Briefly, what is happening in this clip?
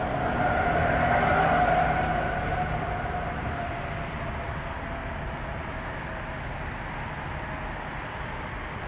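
Motor vehicle engine noise.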